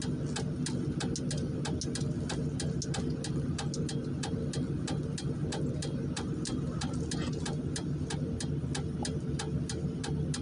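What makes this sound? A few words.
ticking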